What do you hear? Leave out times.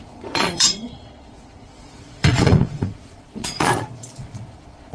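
Kitchen clatter: a glass baking dish, a knife and utensils clink and knock against the counter.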